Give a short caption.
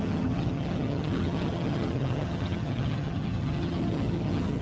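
Engine of a Lebanon silage processor running under load as it chops corn and blows silage through its spout into a wagon: a steady loud drone whose pitch wavers slightly, with a rushing hiss of the chopper and blower over it.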